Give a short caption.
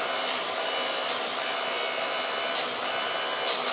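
Small battery-powered electric eraser running with a steady motor whine, its spinning rubber tip worked across airbrushed card to lift paint, with small irregular changes in the sound as the tip moves and presses.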